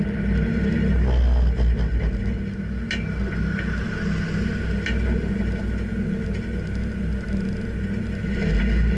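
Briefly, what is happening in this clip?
Car driving, heard from inside the cabin: a steady low engine and road rumble.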